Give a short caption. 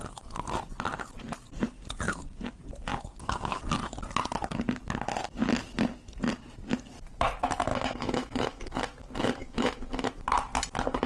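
Chunks of white chalk being bitten and chewed right at a clip-on microphone: a dense run of crisp crunches, one close after another.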